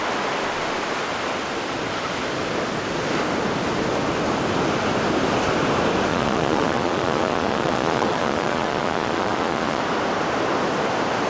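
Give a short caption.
Ocean surf breaking and washing up a sandy beach.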